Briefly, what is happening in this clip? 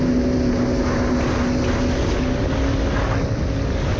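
2019 Yamaha GP1800R personal watercraft with a Riva Racing Stage 1 kit, its supercharged 1.8-litre four-cylinder engine running hard at speed.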